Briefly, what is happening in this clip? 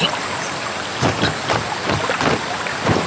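Steady rush of a waterfall.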